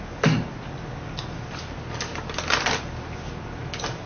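Tableware and plastic handling at a meal: two sharp knocks near the start, then scattered clicks of chopsticks on plastic takeout containers and brief crinkling of a plastic wrapper.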